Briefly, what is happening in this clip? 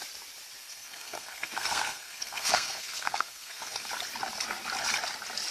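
Shallow paddy water splashing and sloshing in irregular bursts as a bamboo plunge-basket fish trap is lifted and pushed down into it.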